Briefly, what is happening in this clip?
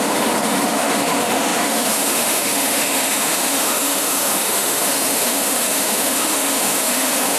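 Engine-driven circular saw bench running steadily.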